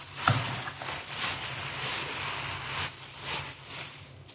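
Metal mesh sieve being shaken over a glass bowl as cassava flour sifts through it: repeated rustling swishes, with a single knock about half a second in.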